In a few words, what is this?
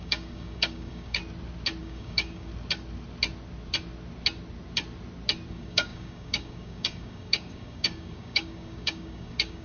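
clock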